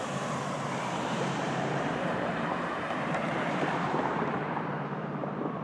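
A fire engine and ladder truck driving away on an emergency call, their diesel engines running under a steady rumble of road noise, with a siren wailing faintly, its pitch sweeping down near the end.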